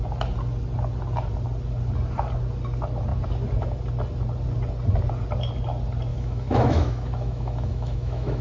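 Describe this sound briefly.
Two basset hounds eating from stainless steel bowls.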